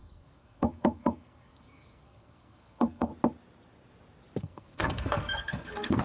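Knocking on a wooden door: three quick raps, then three more about two seconds later, followed by softer noises near the end.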